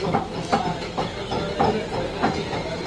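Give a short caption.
Butcher's cleaver chopping skinned chicken into curry pieces on a wooden log chopping block.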